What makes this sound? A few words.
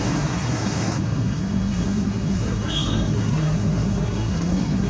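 road roller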